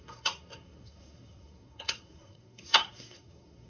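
Wrench on a power steering line fitting at the steering gearbox, clicking against the metal as the hose nut is tightened: a handful of sharp, irregular metal clicks, the loudest about three seconds in.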